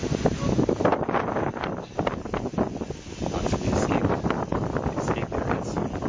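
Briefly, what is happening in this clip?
Wind buffeting the microphone high on an open launch tower.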